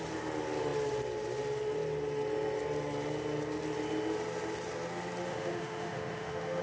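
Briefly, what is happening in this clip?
Hoover Total Home Pet upright vacuum running while it sucks up cat litter from a rug, with a steady motor tone.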